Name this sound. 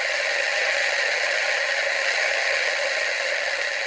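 TV static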